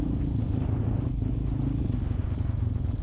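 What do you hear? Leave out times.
Quad bike engine running under way on a loose gravel track, its pitch rising and falling as the throttle changes.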